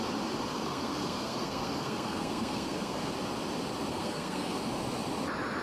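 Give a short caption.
Ocean surf breaking on a beach: a steady wash of noise with no distinct single crashes, its tone changing abruptly a few times.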